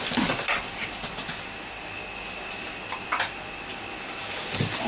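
Dry-erase marker on a whiteboard: scattered light clicks and taps as the marker is handled, with the tip scratching across the board as a letter is written.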